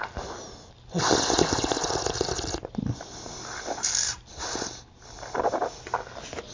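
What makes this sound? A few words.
slurping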